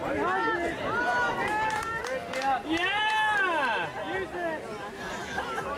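Indistinct shouting and chatter from players and sideline spectators at an outdoor game, with one long drawn-out call about three seconds in.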